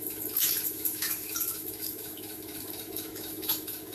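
Baby raccoons handling and crunching peanuts and Goldfish crackers in a bathtub: scattered small clicks and crunches, the loudest about half a second in, over a steady low hum.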